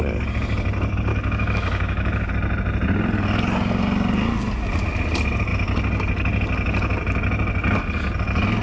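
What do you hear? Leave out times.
ATV engine running and revving, its pitch rising and falling.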